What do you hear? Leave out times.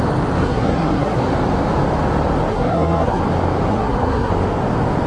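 Yamaha Sniper 150 motorcycle riding along a road, heard from a mount on the bike: a steady engine and wind rumble over the microphone, with a horn tooting at times among the other riders.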